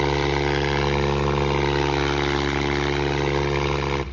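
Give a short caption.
Diesel engines of an Eicher 557 and a Sonalika 750 tractor pulling against each other under full load in a tug-of-war.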